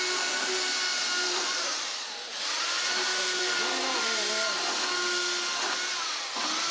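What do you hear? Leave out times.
Electric hand power tool running with a steady whine and hiss.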